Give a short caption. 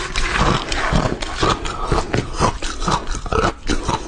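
Crushed ice being chewed close to the microphone: a dense, irregular run of crisp crunches and cracks. A metal spoon scrapes against the glass bowl between mouthfuls.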